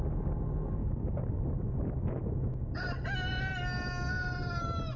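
A rooster crows once, a single held call of about two seconds starting a little past halfway, its pitch dropping slightly at the end, over a steady low rumble.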